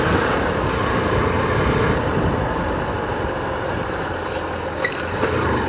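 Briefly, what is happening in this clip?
Motorcycle running on the road, recorded from the rider's position.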